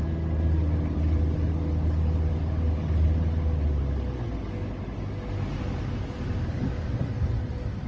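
Outboard-powered boat under way, heard from aboard: a steady low motor rumble under wind and water noise. The rumble drops away about four seconds in, leaving mostly water and wind noise.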